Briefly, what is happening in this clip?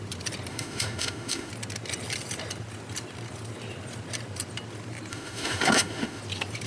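Plastic clicks and rattles of a rearview-mirror phone mount being handled and adjusted, its clamp and arms knocking together. The clicks are scattered.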